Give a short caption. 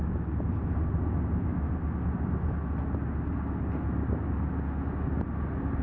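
Steady low drone of a car ferry's engines and machinery heard on its vehicle deck while under way, with a faint steady whine above the hum.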